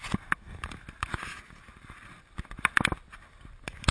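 Irregular sharp knocks and bumps on a small fishing boat over wind and water noise, cutting off suddenly near the end.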